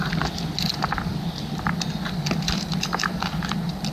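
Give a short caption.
Small dry clicks and scrapes of a pointed stick working against a slab of fir bark, in quick irregular runs.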